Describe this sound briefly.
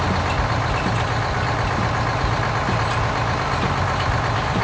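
Combine harvester running: a steady low engine drone under a dense mechanical rattle.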